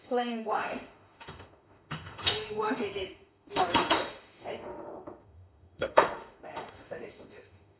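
A stick blender's metal shaft knocking and scraping against a tall glass jug of thick tahini sauce. It gives a run of separate clinks and knocks with short ringing, the sharpest about six seconds in.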